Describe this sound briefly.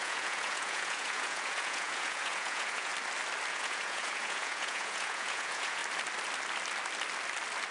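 A large theatre audience applauding, a dense and steady sound of many hands clapping.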